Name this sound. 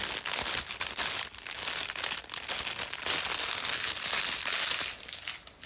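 plastic bag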